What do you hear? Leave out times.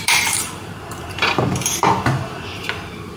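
Kitchen utensils clinking and knocking.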